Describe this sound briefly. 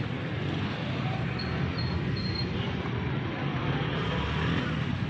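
Busy street traffic.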